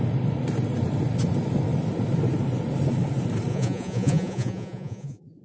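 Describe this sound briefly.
A car driving along a snow-covered street, with a steady low rumble of engine and tyres.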